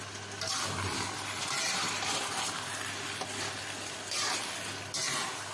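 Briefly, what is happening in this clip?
Metal spatula scraping and clinking against a wok while stir-frying noodles in sauce, over a steady sizzle and a low hum.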